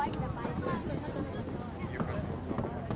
Kids and parents waiting for the public ice skating place will be opened.